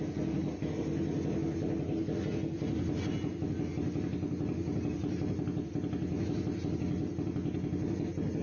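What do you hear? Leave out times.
Suzuki Raider 150's single-cylinder four-stroke engine running through an aftermarket exhaust, idling steadily.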